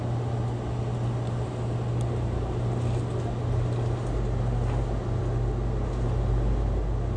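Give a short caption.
Interior of a moving passenger rail car: a steady low hum over the rumble of the car riding on the rails, with a few faint clicks.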